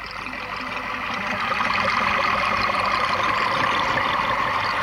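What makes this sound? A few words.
wheels on asphalt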